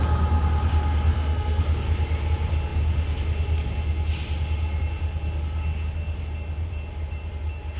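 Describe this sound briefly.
Union Pacific GE Tier 4 GEVO diesel locomotive, the train's rear remote distributed-power unit, passing with its engine running at a low steady hum over the rumble of wheels on rail.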